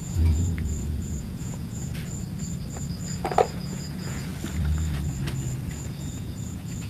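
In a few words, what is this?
cricket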